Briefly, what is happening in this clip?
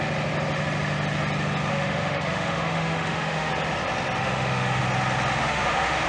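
Caterpillar 3176 10.3-litre inline-six turbo diesel of a Kenworth semi truck running steadily.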